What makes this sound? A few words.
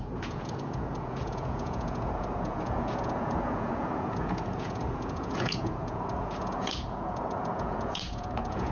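slime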